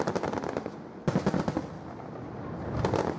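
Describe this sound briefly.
Fireworks salute going off: deep booms of shells bursting.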